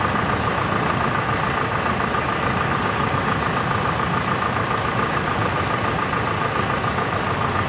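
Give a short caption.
Steady mechanical drone with a constant whine, like an idling engine or running machinery, unchanged throughout. Faint, short high chirps come in now and then above it.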